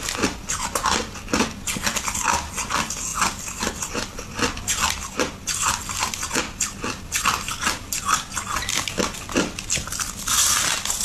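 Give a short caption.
Crushed white ice being bitten and chewed close to the microphone.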